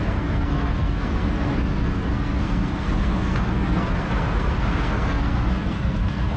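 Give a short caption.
Wind buffeting the microphone over a steady low motor hum.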